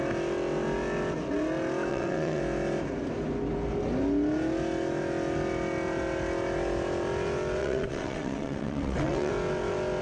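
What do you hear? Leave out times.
Super stock dirt-track race truck's engine heard from inside the cab, running hard under racing load.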